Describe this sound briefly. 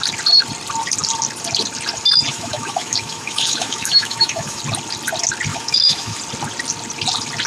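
Water trickling and dripping in a garden pond.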